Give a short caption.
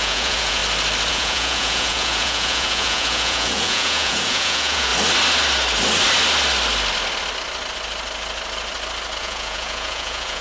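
Air-cooled Volkswagen 1600 single-port flat-four with dual Weber 34ICT carburettors and a merged exhaust header, idling steadily.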